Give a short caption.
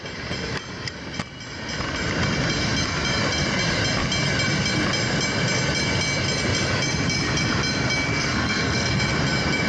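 Pacific National freight train's wagons rolling over the level crossing with a steady clatter on the rails.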